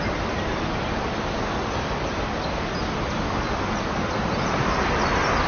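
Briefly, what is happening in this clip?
Steady wind and distant traffic noise.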